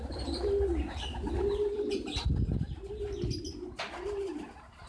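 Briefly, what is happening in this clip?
Domestic pigeons cooing continuously, a steady stream of low rolling coos that overlap one another, with occasional short sharp knocks.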